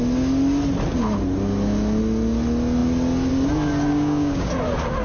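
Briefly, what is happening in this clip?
BMW E36 328is's M52 inline-six heard from inside the cabin, idling.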